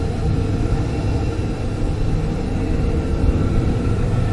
Ambient Droning
Here is a captured sound of a boiler in a neutral state and turning on, near the end of the clip.
I personally used this for the background ambience of a spaceship.
Enjoy
artificial, sci-fi